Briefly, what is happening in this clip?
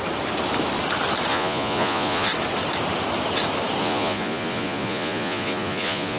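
Steady high-pitched chorus of crickets.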